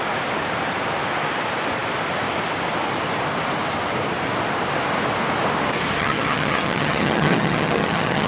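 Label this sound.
ocean waves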